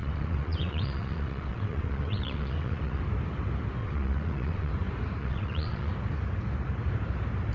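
A bird calling a few times, short quick sweeping chirps every couple of seconds, over a steady low rumble.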